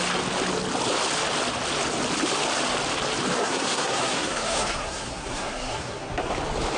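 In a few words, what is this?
bow wave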